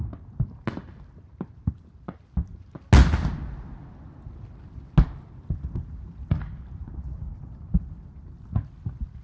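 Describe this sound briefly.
Aerial firework shells bursting in an irregular string of sharp bangs.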